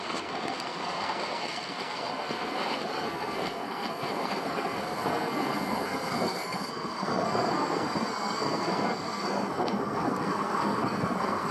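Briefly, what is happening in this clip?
Steady rushing wind and road noise of an open vehicle riding downhill.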